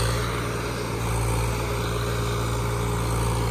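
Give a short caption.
Tractor diesel engines running hard under load.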